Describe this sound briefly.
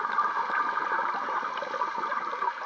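A scuba diver's regulator breathing underwater.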